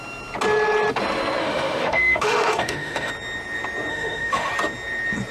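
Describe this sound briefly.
HID Fargo DTC4250e ID card printer running its cleaning cycle, its motors and rollers feeding the sticky cleaning card through.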